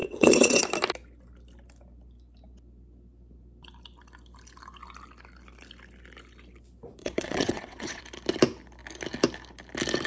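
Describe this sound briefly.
Ice clattering in a glass mason jar.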